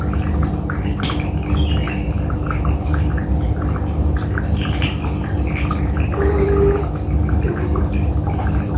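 Cats eating wet food from bowls: irregular small wet clicks and smacks of chewing and licking, over a steady low hum in the room.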